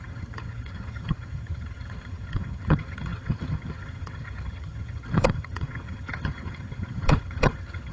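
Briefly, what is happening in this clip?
Mountain bike rolling fast downhill on a gravel track: a steady rumble of tyres on loose stones and wind on the microphone, with about ten sharp clacks at uneven intervals as the bike jolts over bumps.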